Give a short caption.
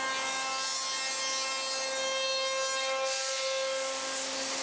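Spindle of a PADE SPIN 5-axis CNC machining centre running a sanding tool against the edge of a curved plywood chair back.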